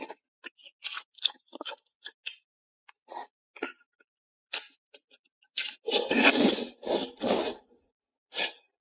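Close-miked eating of broth-soaked fried stinky tofu: short wet clicks, crunches and squelches of chewing, then a longer, louder stretch of slurping and chewing about five and a half to seven and a half seconds in.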